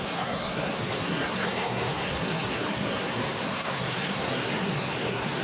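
Forest ambience: a steady hiss of insects with a few brief high bird chirps, the two loudest about one and a half seconds in.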